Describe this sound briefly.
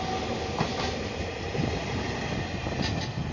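Taiwan Railways EMU3000 electric multiple-unit train running past at low speed: a steady rumble of wheels on rail with scattered clicks over the rail joints.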